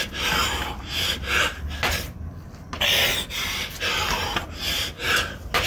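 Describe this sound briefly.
A man breathing hard and fast, with rapid gasps and pants, out of breath from doing burpees without a break. A low rumble comes and goes underneath.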